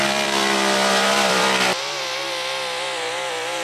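Pulling truck's engine running at steady high revs, cut off suddenly about two seconds in and replaced by a quieter engine sound whose pitch wavers up and down.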